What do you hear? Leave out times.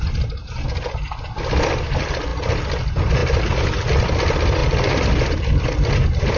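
Car driving on a rough, corrugated dirt road, heard from inside the cabin: a steady low rumble of tyres and engine with constant small knocks and rattles.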